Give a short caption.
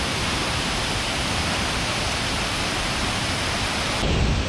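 Steady rush of falling water from a mountain waterfall, an even hiss with no separate events.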